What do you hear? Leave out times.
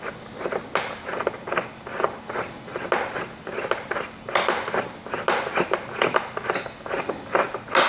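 Plastic speaker pod and its bolts being handled and fitted into a motorcycle inner fairing: irregular clicks, taps and scrapes, with a few sharper knocks.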